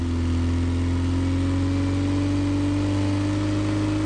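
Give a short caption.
1964 Volkswagen Type 2 bus's air-cooled flat-four engine pulling uphill.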